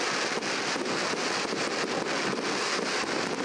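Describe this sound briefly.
Fireworks display: a dense, unbroken barrage of sharp bangs and crackling as many shells burst in quick succession.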